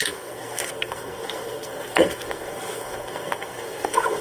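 A few sharp clicks and taps of soldering tools being handled, the loudest about two seconds in.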